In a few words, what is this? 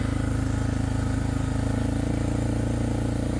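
ATV engine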